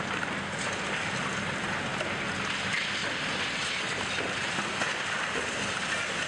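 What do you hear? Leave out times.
High-reach demolition excavator crunching through a concrete building: a steady, dense crackle of breaking concrete and trickling rubble over the low hum of the machine's diesel engine.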